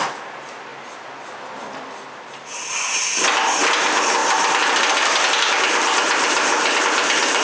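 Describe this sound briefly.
Hand ratchet wrench loosening a steering-rack bolt. First comes scattered metal-on-metal clicks and clanks.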